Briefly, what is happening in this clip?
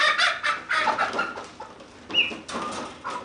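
Young chickens clucking and squawking in many short, separate calls as they are caught by hand and handled.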